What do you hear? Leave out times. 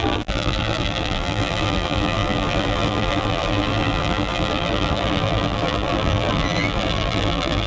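British Rail Class 25 diesel locomotive D7659's Sulzer diesel engine working as it hauls a train, heard first from the carriages behind it mixed with wheel-on-rail noise.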